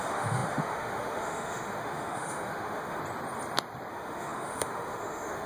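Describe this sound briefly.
Outdoor ambience.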